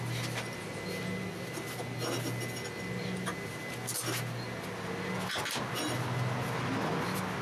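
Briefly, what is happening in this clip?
Scattered light taps, clicks and scrapes of a steel bar and small tools handled on a steel-topped workbench, over a low steady hum.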